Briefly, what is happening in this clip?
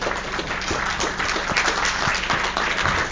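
Audience applauding.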